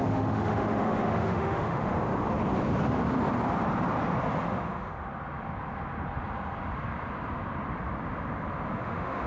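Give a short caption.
A freight train rolling past with a caboose at the rear.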